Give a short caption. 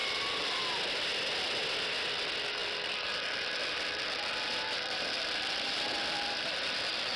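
Dense, unbroken crackle of firecrackers going off, loud throughout.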